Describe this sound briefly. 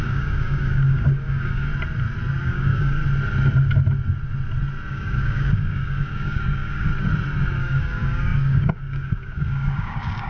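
Ski-Doo XP snowmobile engine running hard under load while towing a 600-pound fish hut over snow. The engine note wavers a little in pitch.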